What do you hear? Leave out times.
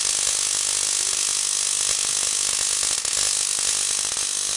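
Small Tesla coil powered by an oil-burner ignition transformer, discharging continuously with a steady, hissing buzz of short sparks.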